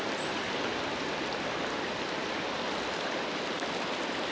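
Steady rush of river water flowing over a run.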